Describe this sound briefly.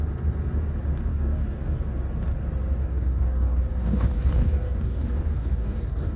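Car driving at low speed: a steady low rumble of engine and tyres, with an engine hum whose pitch drifts gently up and down, and a couple of brief knocks.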